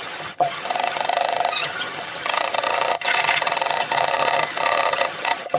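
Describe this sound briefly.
A hand tool working the metal of a motorcycle gas tank.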